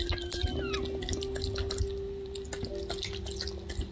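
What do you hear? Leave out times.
Yorkshire terrier mother licking and chewing at her newborn puppies' birth sacs: faint wet smacking and clicking throughout.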